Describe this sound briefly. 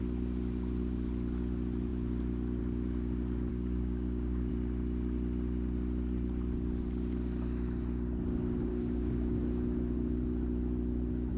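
Small motor boat's engine running steadily at an even speed, with no change in pitch.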